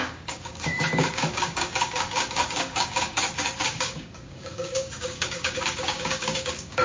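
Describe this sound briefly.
Whisk beating a flour-and-milk gravy mixture in a glass mixing bowl with fast, rapid strokes.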